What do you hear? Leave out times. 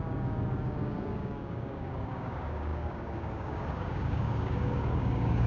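Fire engine going past.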